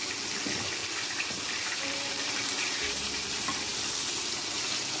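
Pieces of katla fish sizzling steadily as they fry in hot mustard oil in a steel kadai.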